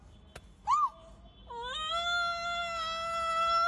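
A woman's voice gives a short rising-and-falling yelp about a second in. From a little before the middle it turns into a long, high, steady wailing cry.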